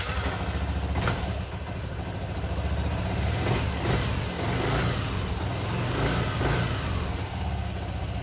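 Yamaha NMAX 155 scooter's single-cylinder engine starting and running steadily, with small swells in level. This is its first run after the air filter and crankcase cover were cleaned and refitted.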